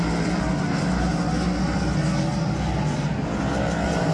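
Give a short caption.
Race car engines running loud and steady.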